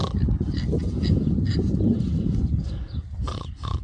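Pigs grunting low and almost continuously while grazing with their snouts in the grass.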